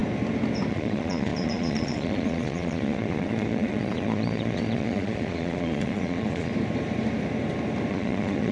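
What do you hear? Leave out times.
Small ride-on garden train running steadily along its track, heard from aboard: a continuous rumble of the cars on the rails with a steady low hum underneath.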